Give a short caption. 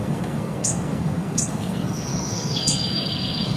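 Birds chirping.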